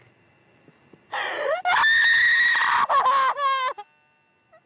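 A woman screaming: a loud, very high scream rises about one and a half seconds in, is held for about a second, then breaks into shorter shrieks that stop about four seconds in.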